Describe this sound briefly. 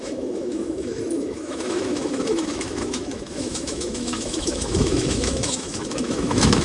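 A flock of domestic pigeons cooing continuously.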